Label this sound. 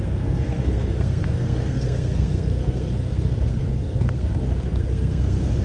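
vehicle horn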